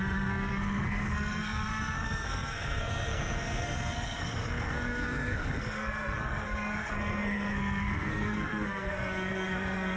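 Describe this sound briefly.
KA100 kart's 100cc single-cylinder two-stroke engine running hard on track, its pitch dropping sharply several times and climbing again between, as on a lap through corners and straights.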